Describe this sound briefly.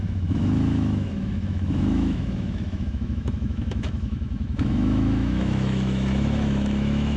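Kawasaki Brute Force 650i ATV's V-twin engine working while plowing snow, its revs rising and falling.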